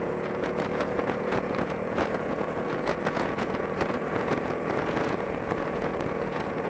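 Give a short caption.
Go-kart engine running at racing speed, heard close up from on board the kart, its pitch drifting gently up and down with speed.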